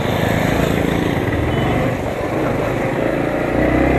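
Yamaha MT-15 motorcycle's engine pulling away and running on, getting steadily louder.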